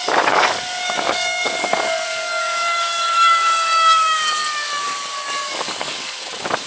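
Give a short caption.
A siren sounding in the background.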